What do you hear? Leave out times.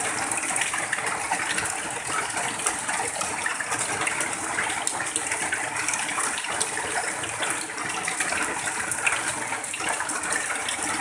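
Steady rain, with runoff pouring in a stream off the edge of a tin roof.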